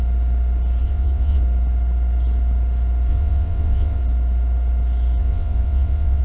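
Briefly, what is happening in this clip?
Pencil scratching on paper in quick, irregular strokes as zigzag lines are drawn, over a steady low hum.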